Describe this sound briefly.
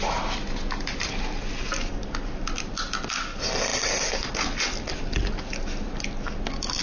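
Close-up eating of a steamed swimming crab: the shell and legs cracking and tearing as they are pulled apart by hand, with biting and chewing at the meat, in many short crackles and clicks.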